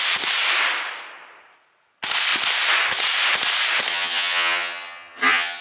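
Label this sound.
rifle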